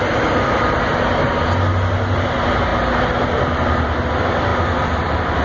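Diesel engines of a row of large Caterpillar mining haul trucks running as a steady low drone over a noisy haze, starting with a short knock.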